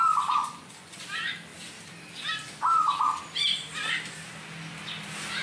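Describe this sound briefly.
Caged zebra dove (perkutut) cooing.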